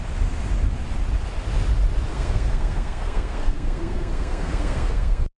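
Strong wind buffeting the microphone: a loud, rumbling rush heaviest in the low end, with no engine or other distinct sound. It drops out for a moment near the end.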